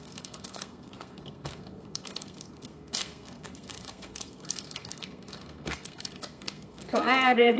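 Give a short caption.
Plastic wrappers of fun-size Snickers bars crinkling and tearing as they are unwrapped by hand: a long run of small, irregular crackles.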